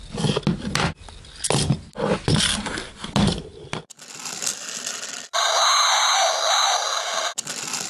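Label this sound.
toys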